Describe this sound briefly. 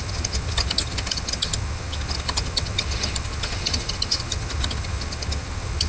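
Computer keyboard typing: irregular runs of quick key clicks, over a steady low hum.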